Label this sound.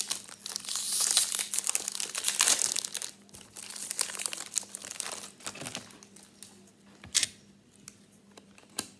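card pack wrapper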